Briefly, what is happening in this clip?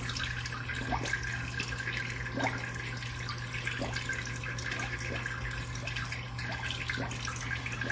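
Aquarium water splashing and dripping where a submerged pump churns the tub's surface, with small scattered plinks over a steady low hum.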